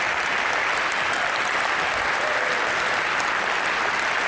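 Large theatre audience applauding steadily, a dense wash of many hands clapping.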